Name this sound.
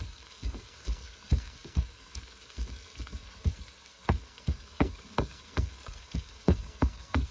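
frying food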